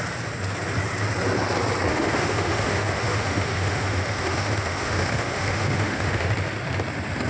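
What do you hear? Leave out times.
Model railway train, a Class 47 model locomotive hauling a rake of Mk3 coaches, running round the layout. A steady, even running noise of wheels on the track and the locomotive's motor swells a few times as the train comes by.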